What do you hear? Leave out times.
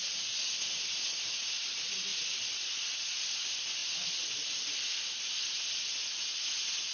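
Pressure cooker whistle venting: steam blasting out past the weight valve in a loud, steady hiss as the cooker reaches pressure.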